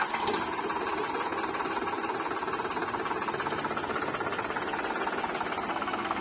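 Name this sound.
tractor engine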